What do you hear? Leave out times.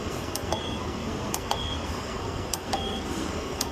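Control-panel keypad of a biosafety cabinet beeping with each button press.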